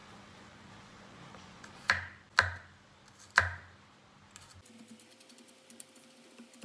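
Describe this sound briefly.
Chef's knife slicing fresh ginger on a wooden cutting board.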